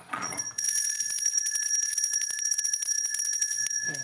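A small red handbell rung rapidly, its clapper striking many times a second for about three seconds, with a steady high ringing tone. It starts about half a second in.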